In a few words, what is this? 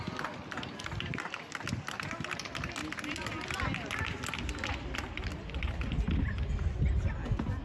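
voices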